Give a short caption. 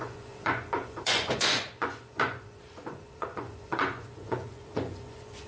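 Ford 9-inch ring and pinion gears clunking as the pinion is turned back and forth.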